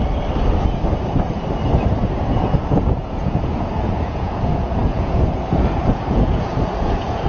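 Wind rushing over and buffeting the microphone of a rider flying round high up on a giant tower chain swing ride: a loud, deep, gusty rumble that never lets up.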